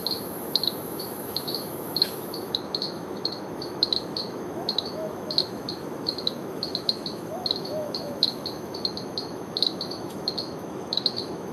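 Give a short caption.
Rainforest insects.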